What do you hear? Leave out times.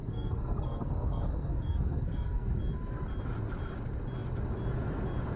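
Strong wind buffeting the microphone during paraglider flight, with a flight variometer beeping in short repeated tones as the glider climbs in lift.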